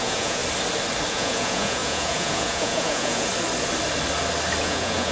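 Midland 4F 0-6-0 steam locomotive No. 43924 venting steam: a loud, steady hiss.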